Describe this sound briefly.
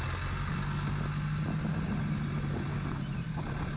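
Tractor engine running steadily as it drives, its pitch stepping up and down with the throttle.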